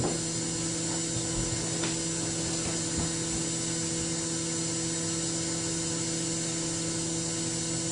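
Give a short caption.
Steady electrical hum with a thin high whine and hiss, unchanging throughout.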